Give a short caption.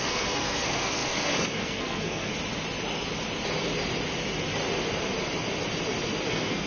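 Centerless grinding machinery for steel round bar running steadily.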